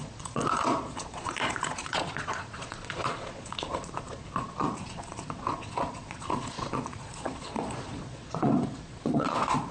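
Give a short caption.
A dog chewing and crunching on pork trotter bones: irregular gnawing with sharp cracks.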